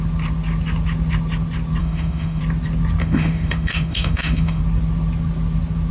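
Small precision tools clicking on an iPhone as its two bottom screws are fitted: faint, even ticks about four a second, then a quick cluster of sharp clicks about four seconds in.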